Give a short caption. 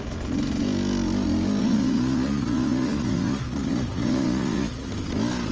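Enduro dirt bike engine, heard close from the rider's position, revving up and down again and again with the throttle over rough ground.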